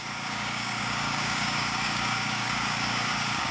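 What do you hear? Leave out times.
The engine of a 1998 DR all-terrain brush mower running steadily under load as it cuts brush.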